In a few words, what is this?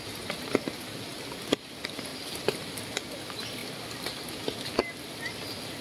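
stream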